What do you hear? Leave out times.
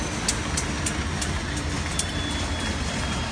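Diesel freight locomotives passing close by: a steady deep engine rumble with quick clicking of wheels over rail joints.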